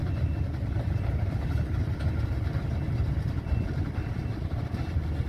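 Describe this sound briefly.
Heavy diesel truck engine running steadily, driving the Schwing SX 42m truck-mounted concrete pump while it pumps concrete.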